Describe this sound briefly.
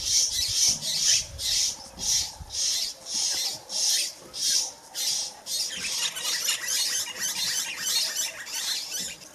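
Insect chorus in the bush.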